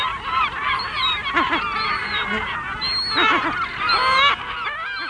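Lesser black-backed gulls giving alarm calls: an adult's repeated 'kow' calls over an overlapping chorus of alarming chicks, as a steady run of short calls. It fades and cuts off near the end.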